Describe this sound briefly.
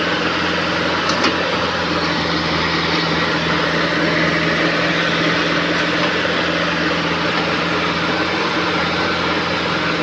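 Backhoe loader's diesel engine running steadily as its rear excavator bucket digs soil, with a few brief knocks.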